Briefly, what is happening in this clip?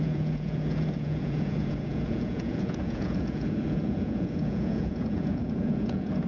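Steady cabin noise of a Boeing 737-700 taxiing, its CFM56-5B engines running at low taxi power, heard from a window seat over the wing.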